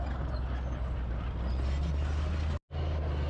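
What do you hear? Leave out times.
Heavy diesel earthmoving machinery working.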